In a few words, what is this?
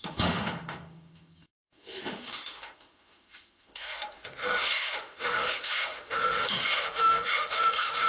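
hand sanding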